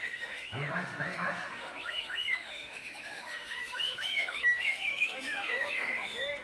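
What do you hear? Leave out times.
Several caged competition songbirds sing at once, a dense, continuous chorus of rapid whistles, trills and chirps.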